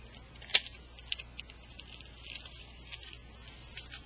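Clear sticky tape being peeled off the back of an iPod, crackling in short sharp snaps, with one louder snap a little under a second in.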